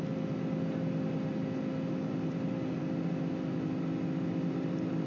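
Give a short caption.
Boeing 747 jet engines heard from inside the cabin during the climb after takeoff: a steady roar with a low hum and a higher tone that drifts slowly down.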